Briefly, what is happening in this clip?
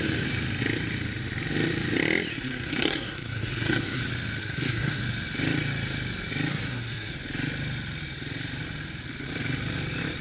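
Speedway bike's 500cc single-cylinder methanol engine running hard on the track.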